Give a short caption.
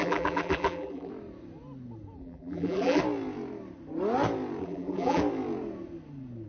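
Lamborghini Huracán's V10 engine revved hard again and again while standing still, each blip of the throttle rising sharply and falling back.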